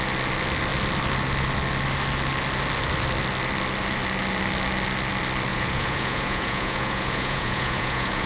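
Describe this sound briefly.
Radio-controlled model airplane engine and propeller, heard from an onboard camera, running steadily at low throttle.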